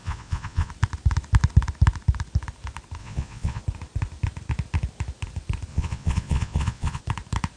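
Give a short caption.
Fingertips and nails tapping and scratching quickly on a plastic slime-tub lid.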